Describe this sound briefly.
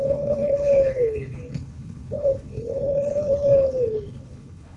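A dove cooing over and over in a steady rhythm.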